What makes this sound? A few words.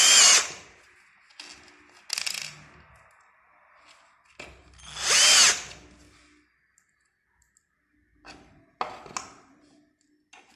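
cordless drill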